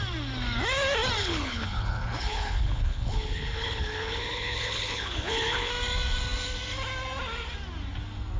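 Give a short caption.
Several REDS GT 5T two-stroke nitro engines in 1/8-scale XRAY GTX8.2 GT cars running laps, high-pitched and revving up and down, their pitches rising and falling and overlapping as the cars pass.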